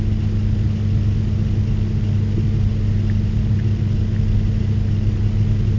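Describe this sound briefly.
Steady low hum, unchanging throughout, with a few faint scattered clicks, as picked up by a camera under the water of a fish pond.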